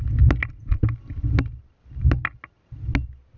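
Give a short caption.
Rustling and clattering of a player moving hurriedly.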